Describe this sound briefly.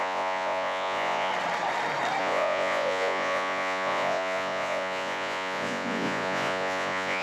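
Large theatre audience applauding.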